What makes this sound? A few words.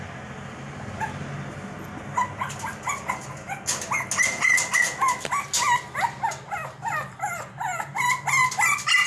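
dog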